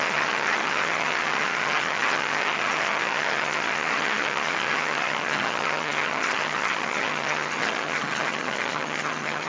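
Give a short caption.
Audience applauding long and steadily, with a few voices audible among the clapping.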